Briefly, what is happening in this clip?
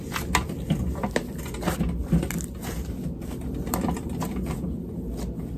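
Thick cloud-textured slime being kneaded, folded and stretched by hand on a tabletop, giving scattered small crackles and clicks.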